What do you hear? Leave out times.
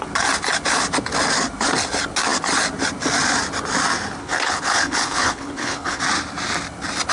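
A stick of white chalk scratching and rubbing across a toned canvas panel in many short, irregular strokes, sketching the outline before painting.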